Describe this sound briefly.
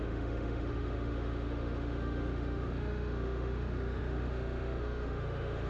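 Motorcycle engine running steadily while riding on the road.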